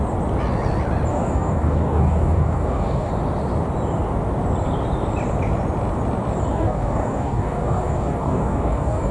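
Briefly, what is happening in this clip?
A steady low rumble with faint, scattered gull calls over it, a few at a time.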